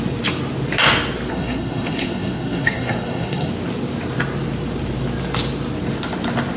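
Cooked crab leg shells being cracked and picked apart by hand: a scattered string of small cracks and snaps, the sharpest about a second in.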